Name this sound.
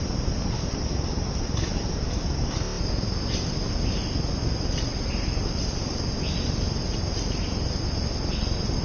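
insects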